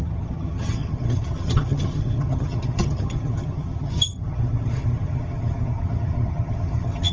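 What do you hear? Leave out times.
Classic Volkswagen bus camper's air-cooled flat-four engine idling, a steady low rumble heard from inside the cabin. Scattered clicks and knocks come as seat belts and interior fittings are handled.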